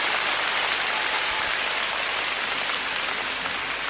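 Arena audience applauding steadily as the skating pair finish their program.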